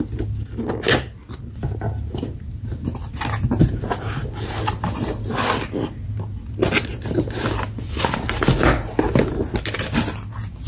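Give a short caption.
Unboxing handling: cardboard box flaps and inserts being lifted and scraped, and plastic and bubble-wrap packaging crinkling, with irregular knocks and taps.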